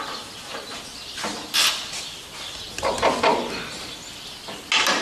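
Scattered metallic clicks and clanks of a hand wrench working bolts on the chipper's engine mount, with a sharp cluster of clicks near the end.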